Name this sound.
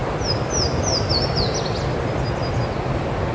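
bird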